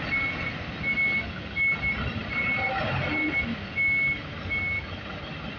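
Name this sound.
reversing alarm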